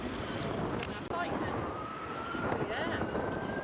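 Wind buffeting the microphone at a marina quayside, with people talking in the background. From about one and a half seconds in, a faint high tone slowly rises in pitch.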